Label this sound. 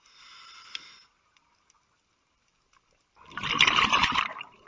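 scuba regulator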